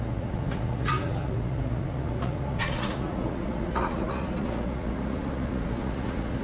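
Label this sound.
spatula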